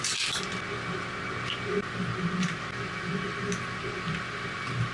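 A plastic packet of sliced ham crinkles and clicks sharply for about half a second as it is handled and opened. After that come only a few faint, scattered ticks and taps while the ham slices are laid out on a plastic cutting board.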